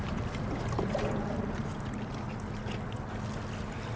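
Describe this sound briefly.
Wind on the microphone over small waves lapping.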